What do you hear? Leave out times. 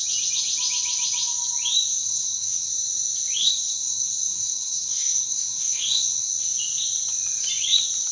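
Forest insect chorus, a steady high-pitched drone.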